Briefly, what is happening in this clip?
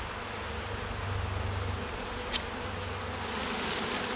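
Wild honeybee swarm buzzing as it is hived into a box: a dense, steady hum.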